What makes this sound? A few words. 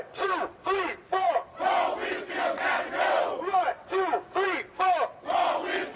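crowd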